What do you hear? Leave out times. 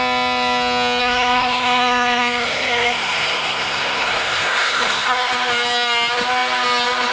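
Ryobi oscillating multi-tool running steadily with a high-pitched buzz as its blade cuts along a marked line in a painted wooden door jamb.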